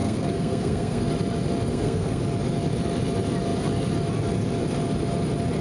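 Cabin noise of an Embraer E175 jetliner climbing after takeoff: the steady rumble of its twin turbofan engines and airflow, with a thin steady tone above the rumble.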